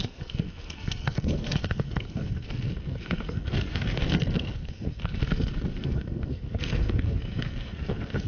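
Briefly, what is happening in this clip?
Electric mountain bike ridden fast down a rough dirt trail: wind buffeting the microphone, with tyre noise and constant rattling and knocks from the bike over bumps.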